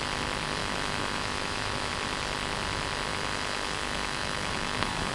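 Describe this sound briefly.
Steady hiss with a buzzing hum from an old analogue camcorder recording, unchanging throughout.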